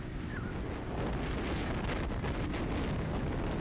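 Speedboat under way: wind rushing over the microphone together with the hull running through choppy water, a dense steady noise that gets a little louder about a second in.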